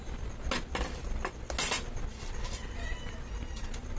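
A hand squeezing crushed green leaves in water in a glass bowl to wring out homemade leaf fertilizer. There are a few short, separate sounds, among them clinks against the glass, and the loudest comes a little under two seconds in.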